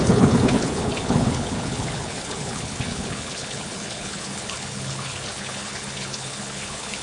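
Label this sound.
thunderstorm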